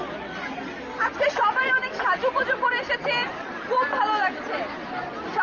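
Speech: a woman addressing a crowd through a microphone, with chatter from the crowd around her.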